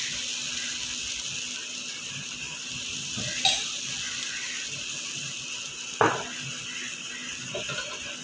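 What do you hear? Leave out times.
Semolina pancake batter sizzling steadily on a hot oiled tawa right after it is poured.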